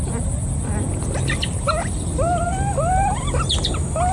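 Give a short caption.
Baby macaques giving short, high squeaky coo calls, each a quick rise and fall in pitch, repeated often and in little runs.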